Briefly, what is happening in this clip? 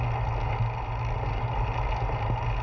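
Steady wind rush and road rumble picked up by a handlebar-mounted GoPro Hero 4 on a bicycle riding along a paved street, loud and unbroken.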